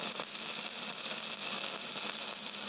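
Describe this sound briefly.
A steady hiss-like noise with a low hum under it and a faint crackle, starting suddenly just after a brief silence.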